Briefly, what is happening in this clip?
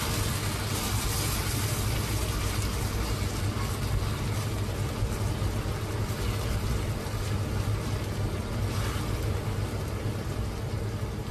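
Eggplant and smoked fish frying in sunflower oil in a pan.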